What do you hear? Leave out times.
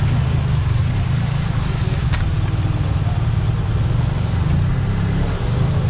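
Adventure motorcycle engine running at low speed, heard close up from the bike carrying the camera, a steady low rumble.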